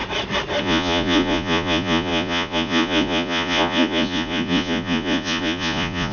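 Small fine-toothed hand saw cutting through a thin wooden sheet in quick, even back-and-forth strokes, about five or six a second. The sawing stops near the end, followed by a few separate knocks.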